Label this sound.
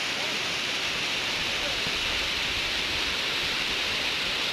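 waterfall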